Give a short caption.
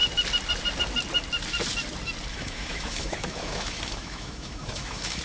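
A brief loud, shrill call.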